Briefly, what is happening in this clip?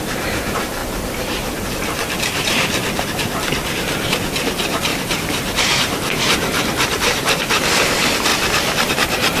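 Food being rubbed across a hand grater in uneven rasping strokes, with small clicks in between.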